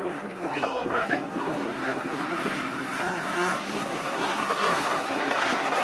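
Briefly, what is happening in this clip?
BMW cup race car engines revving as two cars race around the circuit.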